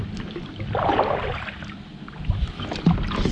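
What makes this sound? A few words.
kayak paddle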